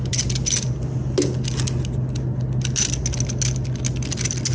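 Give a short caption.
Plastic Lego Technic pieces clicking and clacking as they are handled and fitted together: scattered sharp clicks.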